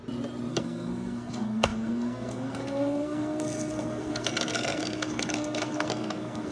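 Small electric motor humming, rising slowly in pitch over the first few seconds and then holding steady. A few sharp clicks come in the first two seconds, and over the last few seconds a crackly rattle joins it as tapioca pearls are tipped into a plastic cup.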